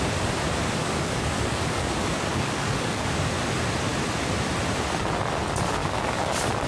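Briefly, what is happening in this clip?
Steady rain falling, an even hiss.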